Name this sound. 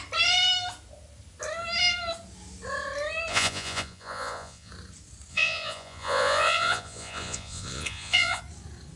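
cat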